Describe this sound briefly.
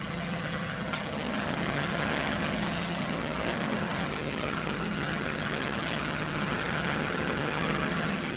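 Four-wheel-drive engine running while the vehicle drives through a creek, with a loud steady rush of water.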